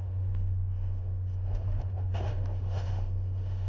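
Footsteps through dry leaf litter and twigs, a scatter of crackles that is thickest about two to three seconds in, over a steady low hum.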